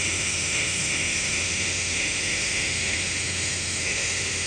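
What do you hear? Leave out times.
Tenya CUT 50 plasma cutter's arc cutting a long straight line through 6 mm steel plate: a loud, steady hiss of the plasma jet with a low, even hum beneath it.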